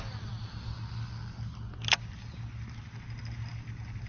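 A cast with a baitcasting rod and reel: a swish at the start with line paying out fading over a second or so, then one sharp click about two seconds in. A steady low hum runs underneath.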